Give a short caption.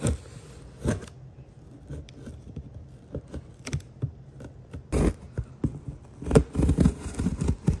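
Scissors cutting and scraping through packing tape on a cardboard box, with scattered clicks.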